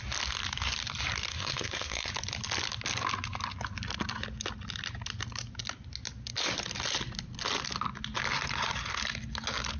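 Crinkly foil blind-bag wrapper being handled, crumpled and torn open: a dense, irregular run of crackles with sharper tearing strokes, the loudest tear about six and a half seconds in.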